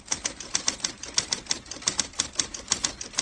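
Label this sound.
typewriter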